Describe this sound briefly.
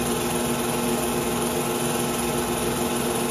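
Steady mechanical whir and hum of a film projector running the reel, unchanging throughout, with no sound from the game itself.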